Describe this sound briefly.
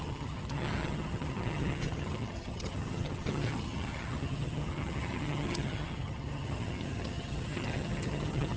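Wind noise on the microphone of a mountain bike moving fast down a dirt trail, with tyre noise underneath and a few sharp clicks and rattles.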